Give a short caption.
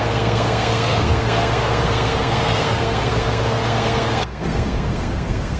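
Birds chirping over a low rumble, which swells into a loud, steady drone with a held hum.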